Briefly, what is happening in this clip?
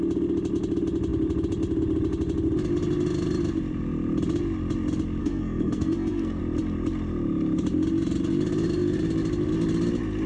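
Dirt bike engine running steadily under riding load.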